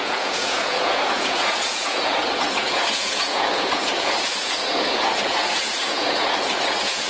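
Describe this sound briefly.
Rotary premade-pouch filling and sealing packing machine running: a steady mechanical clatter.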